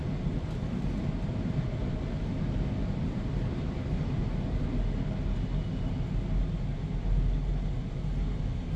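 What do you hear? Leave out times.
Schindler lift car travelling in its shaft: a steady low rumble with a faint steady hum.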